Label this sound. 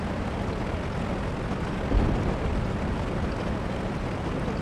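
rain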